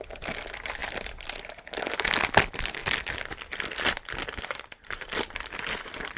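Clear plastic bag crinkling and crackling as a spool of PLA filament is worked out of it, with many sharp crackles.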